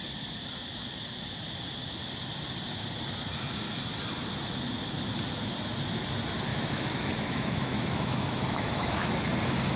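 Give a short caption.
Steady high-pitched buzzing of insects in two even, unbroken tones.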